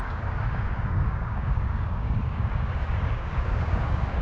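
Wind buffeting the microphone of a handlebar-mounted camera on a moving bicycle: a steady low rumble, with a hiss of road and traffic noise above it.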